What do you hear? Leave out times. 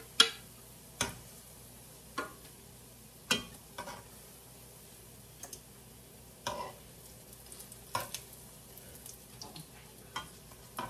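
Banana fritters sizzling in shallow oil in a frying pan. Metal tongs click and tap against the pan about a dozen times at irregular intervals as the fritters are lifted out.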